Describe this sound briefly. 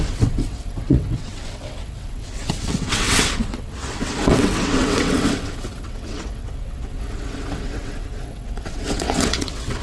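Cardboard box being handled and opened by hand: rustling, scraping and crinkling, with a few sharp knocks.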